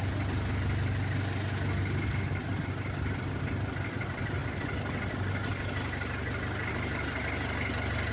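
A fishing boat's engine idling, a steady low hum with no change in speed.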